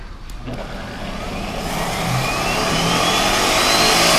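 High-powered countertop blender switched on and ramping up through its speeds, blending a liquid vinaigrette base: the motor whine rises steadily in pitch and the sound grows louder.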